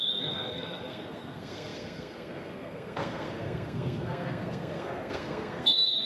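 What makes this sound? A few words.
whistle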